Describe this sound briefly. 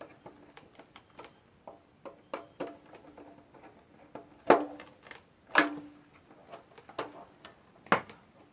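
Scattered small clicks, taps and light scrapes of a small screwdriver and fingers working on plastic servos and metal pushrods in a model airplane's wooden servo bay.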